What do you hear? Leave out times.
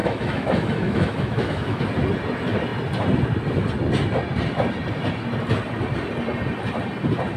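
Indian Railways passenger coaches rolling steadily past at speed, a continuous rumble with the wheels clattering over the rail joints in a steady run of sharp clicks.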